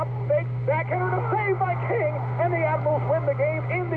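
Radio play-by-play commentary, with a steady low hum underneath.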